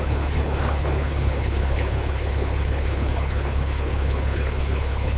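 Narrowboat engine running steadily at cruising speed, an even low drone.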